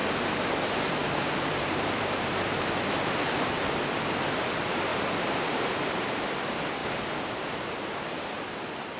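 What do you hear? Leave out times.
Steady rushing of water.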